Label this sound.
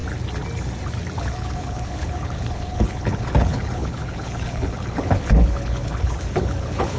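simmering sauce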